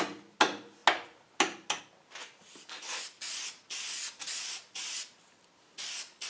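Aerosol spray paint can spraying in a string of short hissing bursts, the later ones held about half a second each.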